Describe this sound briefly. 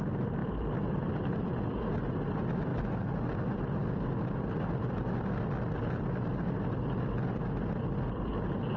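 Longboard wheels rolling steadily over city pavement, a continuous low rumble with no breaks.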